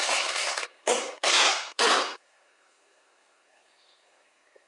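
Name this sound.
storage container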